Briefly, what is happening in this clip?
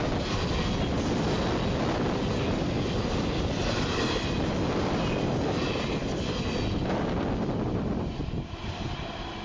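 Intermodal freight train of trailers on flatcars rolling past at speed, a loud steady rumble with the wheels clacking over rail joints.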